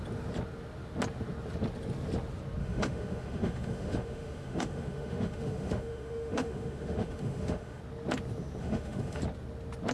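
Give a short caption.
Inside a car.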